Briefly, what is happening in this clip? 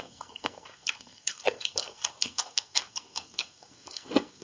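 Close-miked crunching and chewing of raw cucumber slices and green chillies: a dense, continuous run of sharp, crisp bites and chews.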